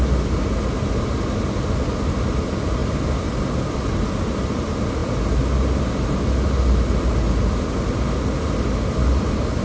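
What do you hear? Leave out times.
A car driving: steady road and engine noise with a deep, low rumble, swelling slightly now and then.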